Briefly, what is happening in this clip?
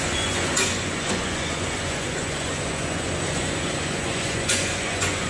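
Automatic bottle filling and capping line running: a steady machine hum with a faint high whine.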